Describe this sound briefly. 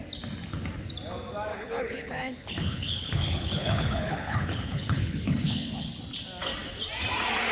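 Basketball dribbled on a hardwood gym floor, its bounces coming in runs of thumps, amid voices of players and spectators echoing in a large gym.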